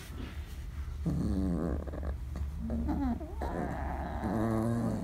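Sleeping 30-day-old Labrador puppies snoring in their sleep: three drawn-out pitched snores, starting about a second in, the middle one short and wavering, the last the longest.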